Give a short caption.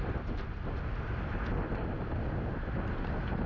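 Steady, loud wind rush buffeting the microphone of a bicycle racer's camera while riding at race speed.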